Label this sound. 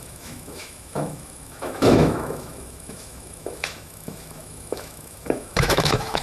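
car door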